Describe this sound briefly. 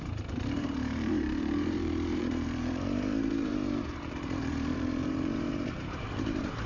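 Dirt bike engine running along a trail under constantly changing throttle, its pitch rising and falling as the rider opens and closes the gas.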